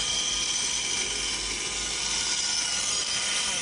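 Small electric drill running steadily, drilling a ruby ball with a 3 mm bit: a steady high-pitched whine and hiss. The drilling solution has run out, so the drill is about to be stopped.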